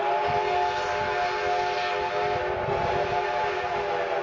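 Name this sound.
steam locomotive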